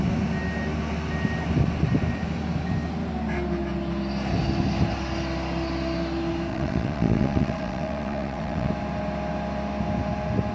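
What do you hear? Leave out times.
Komatsu PC160 hydraulic excavator's diesel engine running steadily under load.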